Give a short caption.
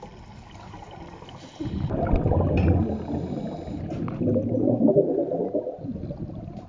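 Scuba diver's exhaled bubbles gurgling and rushing from the regulator, heard underwater.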